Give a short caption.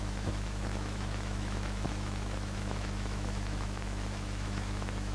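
Steady electrical hum and hiss from an old film soundtrack.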